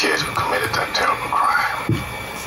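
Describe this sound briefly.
A man's voice speaking, played from a television and picked up off its speaker.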